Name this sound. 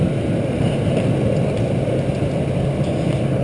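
background noise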